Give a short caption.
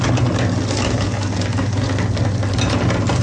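Motor-driven cast-iron meat grinder running steadily with a low hum, crunching sticks of chalk into powder, with a constant crackle of breaking chalk.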